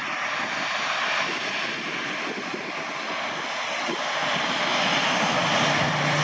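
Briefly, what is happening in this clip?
Jet airliner engines running, a loud steady noise with a whine that swells and eases.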